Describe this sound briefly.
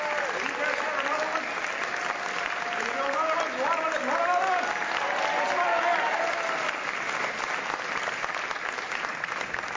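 Theatre audience applauding steadily, with voices calling out over the clapping.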